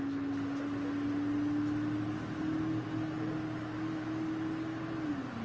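Bus running at highway speed, heard from inside the cabin: an even rush of road noise with a steady drivetrain whine that rises slowly, then drops in pitch about four and a half seconds in.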